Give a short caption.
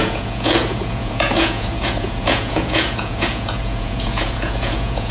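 Close-up eating sounds: an irregular scatter of short clicks and crunches from chewing and from utensils touching a dish.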